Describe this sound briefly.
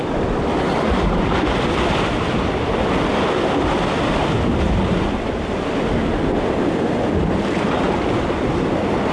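Sea surf washing and breaking over coastal rocks, rising and falling in slow swells, with wind buffeting the microphone.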